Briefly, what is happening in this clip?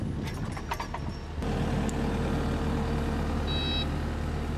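Diesel engine of a compact track loader running steadily, with a few short knocks and clicks.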